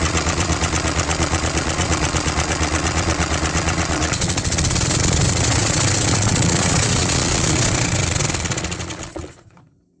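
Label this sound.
engine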